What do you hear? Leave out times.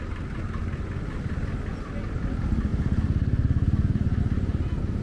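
Slow road traffic passing close by: engines of vans, cars and motorcycles running in a steady low rumble.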